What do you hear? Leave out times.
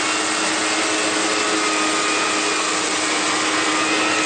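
Electrolux Grand Marquise model 1521 canister vacuum cleaner running with its power nozzle, pushed back and forth over carpet; a steady whine whose higher tones waver slightly as the nozzle moves.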